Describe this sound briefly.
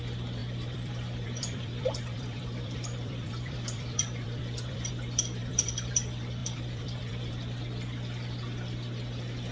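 Saltwater aquarium equipment running: a steady low hum from the pump and powerhead, with water trickling and bubbling.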